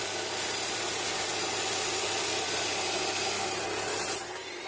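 Abrasive cut-off saw (chop saw) cutting through a MIG-welded joint in thick steel: a loud, steady grinding shriek over the motor hum. About four seconds in the noise drops and the motor's whine slowly falls in pitch.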